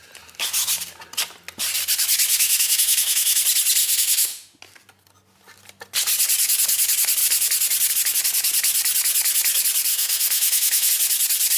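Sandpaper rubbed by hand in quick back-and-forth strokes over a flat 3D-printed plastic part: a light scuff to give the glue something to key into. A few short strokes at first, then two steady runs of sanding with a brief pause about four and a half seconds in.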